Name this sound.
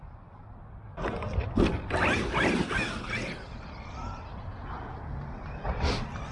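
RC truck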